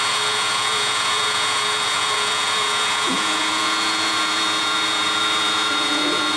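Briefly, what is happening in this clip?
Shapeoko CNC router milling wood: the spindle runs with a steady high whine while the stepper motors give lower tones beneath.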